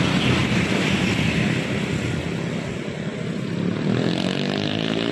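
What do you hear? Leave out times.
Motorcycle engine running close by.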